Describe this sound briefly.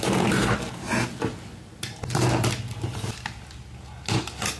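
Cardboard shipping box wrapped in clear packing tape being opened by hand. The tape tears and crinkles, and the cardboard flaps scrape and knock, in irregular bursts.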